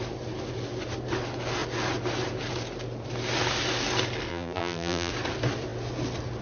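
Soapy sponge being squeezed and rubbed by hand, wet squelching swells with water draining off it, over a steady low hum; a sharp click sounds near the end.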